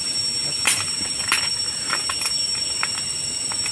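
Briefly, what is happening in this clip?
Steady high-pitched drone of insects, broken by a few sharp snaps and fainter ticks.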